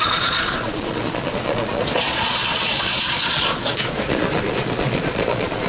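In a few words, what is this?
toothbrush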